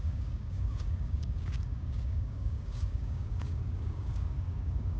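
Gloved hands scraping soil off a buried, corroded sword blade: a few faint scrapes and crumbles of dirt over a steady low rumble.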